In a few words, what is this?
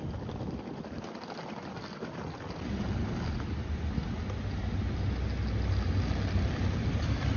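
vehicle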